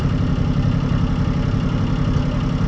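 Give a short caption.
Hunter 36 sailboat's inboard diesel engine running steadily at low throttle, a constant low hum.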